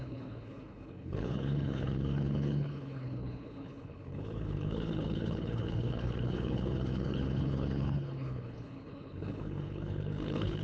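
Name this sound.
tractor engine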